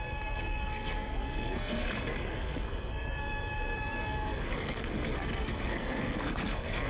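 Electric 550 motor and gear drivetrain of an HG P408 RC crawler whining at a steady pitch as it drives, stopping about four and a half seconds in. Scattered clicks and knocks sound over a constant rumbling hiss.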